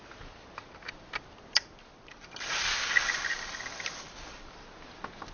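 Handheld spray nozzle on a coiled hose from a portable pressurised water tank, jetting water in one hissing spray of about a second and a half, starting about two and a half seconds in. A few light clicks of the nozzle being handled come before it.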